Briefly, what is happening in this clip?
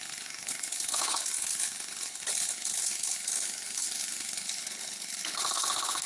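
Airsoft rifle firing several short bursts of rapid full-auto fire.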